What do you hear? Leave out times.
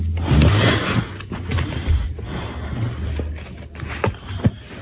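Pokémon trading cards being handled: faint rustling and light clicks of cards rubbing and tapping against each other.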